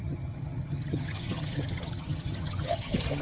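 Water trickling and dripping off a cast net as it is hauled up out of the water, growing from about a second in.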